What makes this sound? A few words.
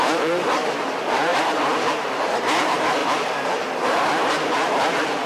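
motorcycles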